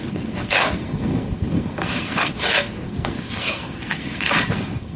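Steel drywall taping knife scraping along a ceiling seam in several short strokes, smoothing wet joint compound over paper tape to bed it.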